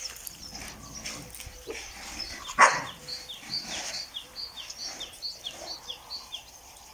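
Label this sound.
dog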